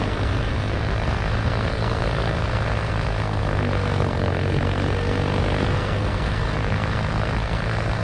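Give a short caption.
Champ buggy's racing engine running under load at full racing speed.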